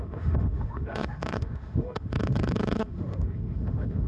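A person's voice calling out a few times, short calls about a second in and a louder, longer one just past two seconds, over wind rumbling on the microphone.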